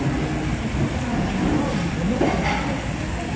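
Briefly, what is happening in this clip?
Thin slices of beef sizzling on a ridged grill pan over a tabletop burner. There are a few sharp clicks of metal tongs against the pan as the meat is turned.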